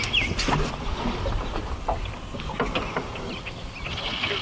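Scattered light knocks and taps as a landing net and its metal handle bump against the side of a small aluminum fishing boat while a pike is netted, over a low wind rumble. A bird chirps briefly near the start.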